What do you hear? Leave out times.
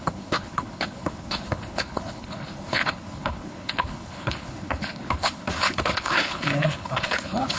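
A football being juggled by foot in freestyle practice.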